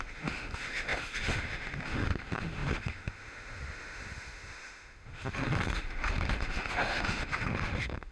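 Suzuki Samurai off-roader ploughing through a deep muddy puddle, water and mud splashing around it as its engine pulls. The sound is loudest a little past halfway as it passes close, and drops away briefly near the end.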